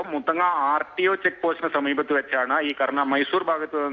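A news reader's voice-over speaking continuously in Malayalam, sounding thin with the highs cut off.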